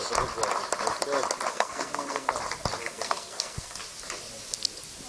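Audience applauding, with voices talking over it; the clapping dies away about two thirds of the way through.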